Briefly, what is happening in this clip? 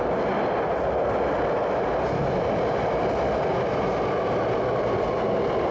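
Beijing Subway Line 10 train pulling into an underground station: loud rumble of steel wheels on rail with a whine that falls steadily in pitch as the train slows to a stop.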